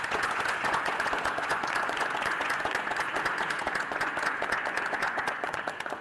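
A group of people applauding: dense, steady hand-clapping that begins to tail off near the end.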